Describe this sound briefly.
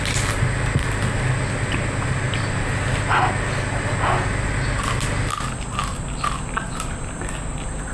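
Close-up eating sounds: chewing and lip smacks with scattered small clicks and crackles as dried, fried salted fish is torn apart by hand and eaten. A steady high-pitched tone sits in the background.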